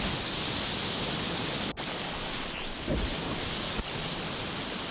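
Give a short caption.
Whitewater rapids of the Potomac River rushing and splashing around a kayak, heard close up from a camera at water level, with wind buffeting the microphone.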